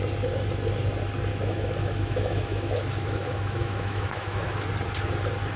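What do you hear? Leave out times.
Aquarium filter running: faint water trickling and bubbling over a steady low hum.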